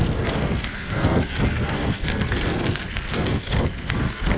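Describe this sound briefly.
Mountain bike rolling along a dirt trail: tyres on loose dirt and the bike rattling over small bumps, with wind noise on the microphone.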